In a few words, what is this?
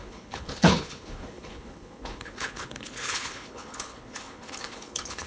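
aluminium foil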